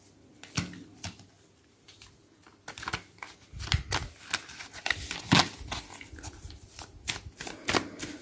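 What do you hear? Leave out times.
Tarot cards being shuffled and handled.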